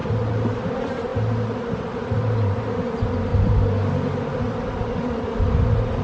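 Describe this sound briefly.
Honeybees buzzing in a steady hum around an opened hive during a frame-by-frame inspection.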